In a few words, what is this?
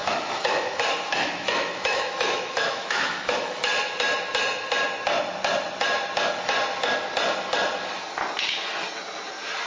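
hammer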